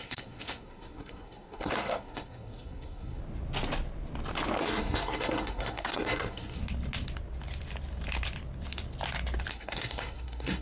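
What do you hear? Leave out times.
Hands rummaging through art supplies in a cardboard box: plastic cases and packaging crinkling and rustling, with sharp clicks of plastic pens and cases knocking together.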